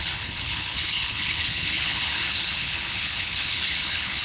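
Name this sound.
freight train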